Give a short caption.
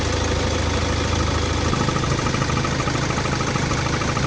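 Kia Sportage's 1.7-litre CRDi turbo-diesel four-cylinder engine idling steadily, heard up close with the bonnet open.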